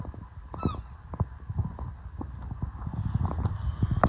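A short, arching animal call with a mewing quality sounds about a second in, over irregular soft low knocks and thumps.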